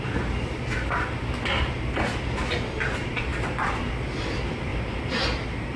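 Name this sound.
footsteps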